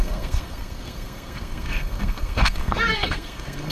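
Water sloshing against a waterproof camera held at the sea's surface, with a steady low rumble and scattered knocks of handling. A sharp knock comes about two and a half seconds in, followed by a short high-pitched voice whose pitch bends up and down, and a brief lower voice near the end.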